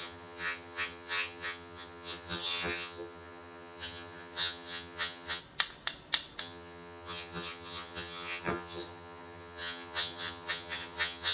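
A utensil knocking and scraping against a mortar in quick runs of sharp clinks, about three to four a second, with short pauses between runs, as pounded fermented black bean paste is knocked out into a bowl of ground pork.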